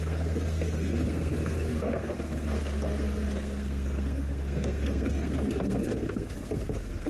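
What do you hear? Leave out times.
Heavy diesel engines of a bulldozer and dump trucks working.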